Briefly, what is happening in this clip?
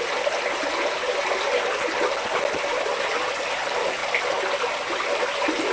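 Steady trickle of water running through a concrete catfish hatching tank, where water is kept flowing to carry away fouled water.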